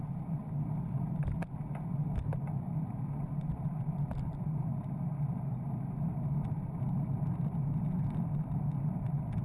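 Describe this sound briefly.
Steady rushing wind and road noise on a bicycle's handlebar camera as the bike rides past slow car traffic.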